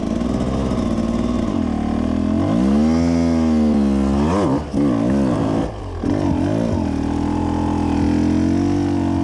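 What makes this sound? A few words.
dirt bike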